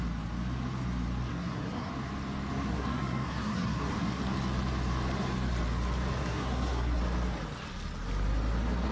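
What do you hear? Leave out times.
JCB backhoe loader's diesel engine running under load as its front bucket pushes and spreads gravel, with a hiss of scraping stones over the engine.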